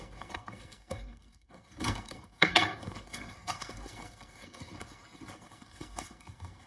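A cardboard box being handled and opened by hand: its flaps knock, scrape and rustle in scattered sharp sounds. The loudest is a thump about two seconds in, as the box is set down or turned.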